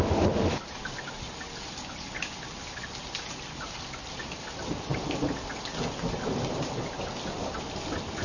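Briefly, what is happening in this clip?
Heavy rain pouring down in a thunderstorm, a steady roar with a deep low rumble in its loud stretches.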